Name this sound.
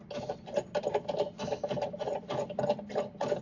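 gas line fitting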